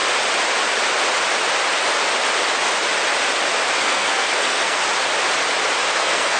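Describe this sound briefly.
Rushing water, loud and unchanging, like water pouring down a waterfall or spillway.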